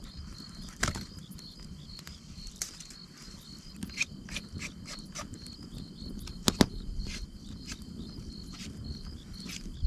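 Crickets chirping steadily, with a wood campfire crackling and popping at irregular moments; the loudest is a sharp snap about six and a half seconds in.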